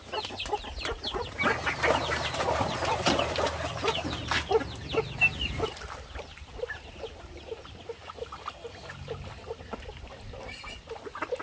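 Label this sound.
chicken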